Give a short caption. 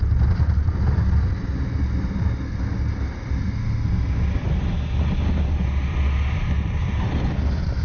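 Honda CB500X parallel-twin motorcycle cruising on the highway, heard from the rider's position: heavy wind rumble on the microphone over the engine's steady drone.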